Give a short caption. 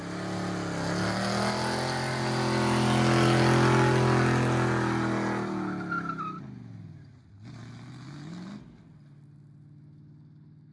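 Old 1960s Chevrolet pickup doing a burnout: the engine revved hard with the rear tyres spinning and squealing.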